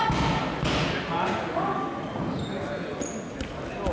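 Wrestling on a mat: a few dull thuds of bodies and hands on the mat in the first second, among shouted voices of coaches and onlookers.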